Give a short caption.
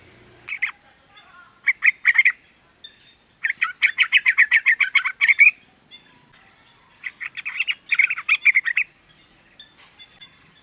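Young yellow-vented bulbul (trucukan) calling.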